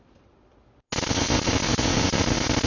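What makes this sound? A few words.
ignition spark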